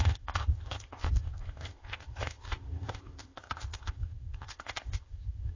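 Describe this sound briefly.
Screws being taken out of the plastic bottom case of an Acer Aspire E1-522 laptop: a long, irregular run of small clicks, ticks and scrapes from a screwdriver and handling, with a few brief pauses.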